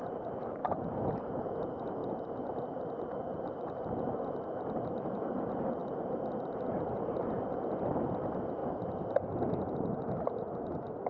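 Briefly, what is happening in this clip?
Razor MX500 electric mini dirt bike being ridden on paving.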